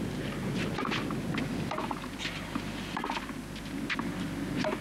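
Tennis ball struck by rackets and bouncing on a clay court during a rally: five sharp pops, about a second apart, over a low crowd hush.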